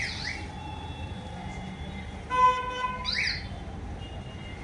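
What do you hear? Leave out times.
Street traffic: a steady rumble of engines, with several vehicle horn toots.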